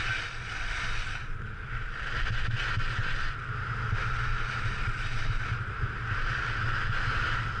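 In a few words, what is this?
skis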